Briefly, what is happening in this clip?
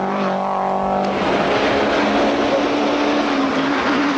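Toyota Celica GT-Four rally car's turbocharged four-cylinder engine revving hard, its pitch rising and dropping again and again through the gear changes. This runs over a hiss of tyres and flung gravel, across several quick passes.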